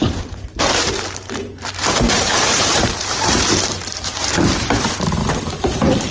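Plastic packaging bags crinkling and rustling as a spin mop's mop heads are pulled out of a cardboard box, with a few sharp knocks and a louder clatter near the end.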